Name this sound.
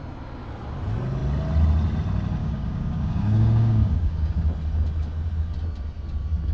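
excavator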